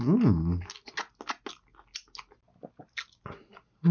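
Close-miked chewing: a person eating with a run of short crisp mouth clicks and crunches. A short hummed 'mmm' that rises and falls comes right at the start, and another begins near the end.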